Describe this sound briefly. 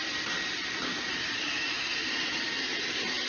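Robot vacuum cleaner running with a steady whirring hiss and a thin high whine.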